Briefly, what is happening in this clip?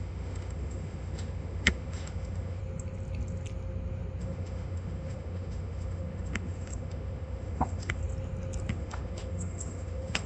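A dachshund puppy gnawing and tugging at a fabric-strapped flip-flop: small, irregular clicks and scratches from its teeth on the strap and sole, over a faint steady hum.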